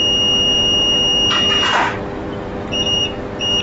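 Multimeter continuity beeper giving a steady, high-pitched beep for about two seconds, then two short beeps, as the probes touch a 33 µF capacitor on a MacBook Pro logic board. The beeping shows the capacitor is shorted, at very low resistance. A brief scratchy noise of the probe tips comes just before the steady beep stops.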